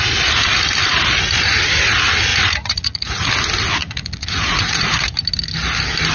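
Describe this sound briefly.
Rust-Oleum NeverWet Step 2 aerosol can spraying a hydrophobic top coat onto a car's front bumper.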